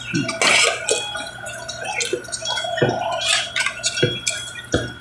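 Light scattered clicks and taps of eating from a plate, with a few soft knocks, over a faint steady hum.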